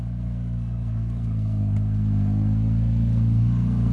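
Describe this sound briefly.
Small off-road vehicle's engine running under load as it climbs a forest trail.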